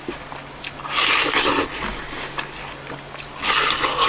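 Two crisp, juicy bites into a wedge of watermelon, one about a second in and another near the end, with faint chewing between.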